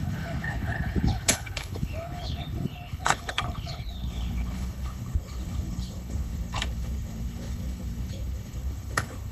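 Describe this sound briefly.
Chickens clucking and small birds chirping in short calls, with a few sharp knocks now and then over a low steady rumble.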